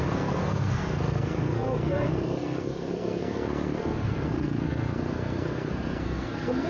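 Road traffic on a city street: a steady low engine rumble from passing vehicles, among them a red double-decker bus, with a few faint voice-like sounds over it.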